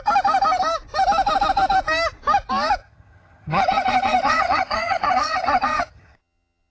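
Goose call blown in rapid runs of clucks, about five a second, with a few drawn-out sliding notes near the middle, a short pause, then another run of clucks. The sound cuts off dead about six seconds in as the recording's audio drops out.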